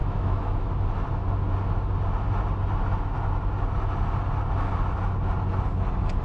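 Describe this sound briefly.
A car running at road speed, heard from inside the cabin: a steady low engine hum mixed with tyre and road noise.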